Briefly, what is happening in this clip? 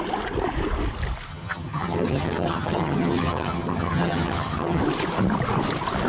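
Paddle blades dipping and splashing in calm canal water beside an inflatable kayak, in a dense, irregular patter, with wind on the microphone.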